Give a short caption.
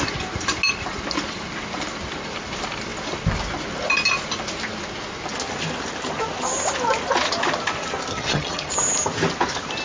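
Metal forks and spoons clinking and scraping against plates as people eat, in irregular sharp clinks that ring briefly.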